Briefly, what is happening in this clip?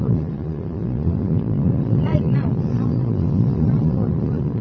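Road and engine noise inside a moving car's cabin: a steady low rumble that swells and eases, with indistinct voices beneath it.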